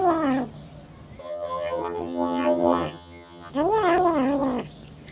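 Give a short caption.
Siamese kittens giving drawn-out, wavering yowls while eating a piece of fish: the possessive food-guarding call of cats that won't share.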